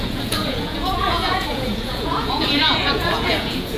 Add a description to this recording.
Old market, Walking in the traditional market